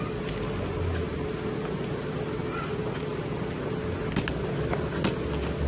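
Thick blended cheesecake mixture pouring into a plastic gelatin mold, quiet under a steady low hum, with two sharp clicks about a second apart in the second half.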